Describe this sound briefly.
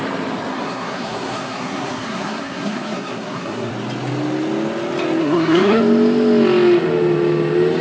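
Semi truck's diesel engine pulling hard under heavy load in a truck pull, getting louder as it comes closer.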